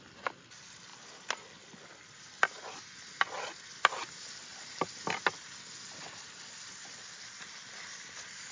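Food sizzling steadily in a pot over an open fire while a utensil is stirred through it, knocking and scraping against the pot several times at irregular intervals in the first six seconds.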